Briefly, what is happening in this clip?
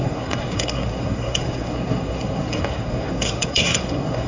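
Metal tongs clinking and scraping against the enamelled pot as they stir spaghetti in boiling water, over the steady sound of the boil.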